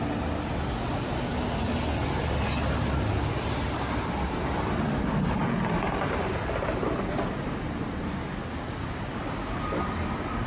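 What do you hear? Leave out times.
Street traffic noise.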